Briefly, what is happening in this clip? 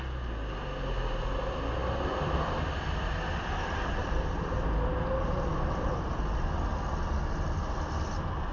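A car's engine and road noise heard from inside the cabin.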